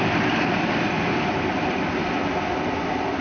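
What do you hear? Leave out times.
Diesel-hauled passenger train, a Class 47 and a Class 57 locomotive top-and-tailing a rake of coaches, running away at speed: the rumble of wheels, coaches and diesel engine fades steadily as it recedes.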